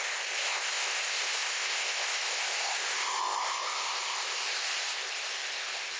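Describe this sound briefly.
Shallow stream rushing over rocks: a steady, even wash of water.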